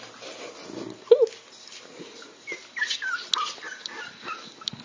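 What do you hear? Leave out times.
A dog, presumably a Pembroke Welsh corgi, giving short barks and high, falling whines.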